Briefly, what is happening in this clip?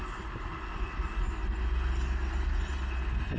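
Diesel engines of a Kobelco SK200 excavator and a loaded dump truck running together as a steady low drone, with a few short dull thuds scattered through it.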